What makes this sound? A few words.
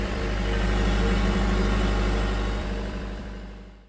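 diesel generator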